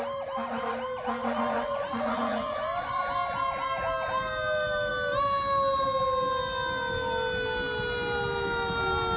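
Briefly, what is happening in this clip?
Fire truck sirens sounding as the trucks pass.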